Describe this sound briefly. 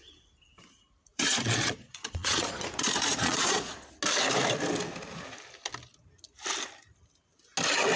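A hoe scraping and chopping through wet concrete in a metal wheelbarrow.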